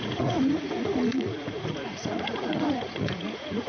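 A few sharp, scattered clicks from a bat detector, which turns the bats' echolocation calls into audible clicks, over indistinct talking of several people.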